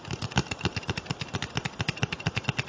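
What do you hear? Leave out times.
Fingernails tapping and scratching fast on a flexible pink plastic piece, a dense run of quick clicks.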